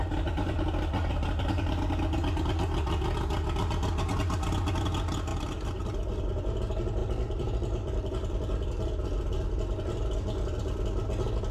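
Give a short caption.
An engine running steadily at an even speed, with a strong low rumble.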